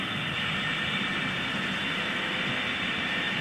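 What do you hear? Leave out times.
HO-scale model freight train running on its track: a steady whir of the rolling wheels and drive motor.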